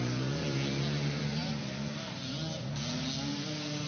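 Dirt bike engines revving, their pitch rising and falling, with more than one engine heard at once; one climbs steadily in pitch near the end.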